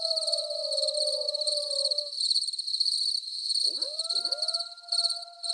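Crickets chirping in a steady, pulsing high trill, with faint long howls over them: one holds and fades out near the middle, and new ones slide up and hold about three and a half seconds in.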